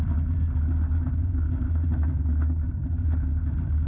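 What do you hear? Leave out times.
Steel roller coaster train (a Bolliger & Mabillard floorless coaster) running along its track at speed, heard from the front seat as a steady, loud low rumble of wheels on rail mixed with wind rushing over the microphone.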